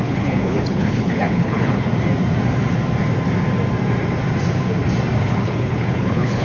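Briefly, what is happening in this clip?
Supermarket background: a steady low hum of the store's ventilation and refrigerated cases, with faint voices of other shoppers now and then.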